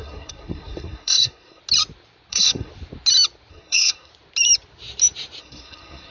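Mass air flow sensor mounting screw on a 2005–2008 Audi A4 2.0T squealing as it is turned out with a screwdriver, a screw that has never been removed before. Six loud high-pitched squeaks come about two-thirds of a second apart, sounding like an animal in distress, followed by a few fainter ones.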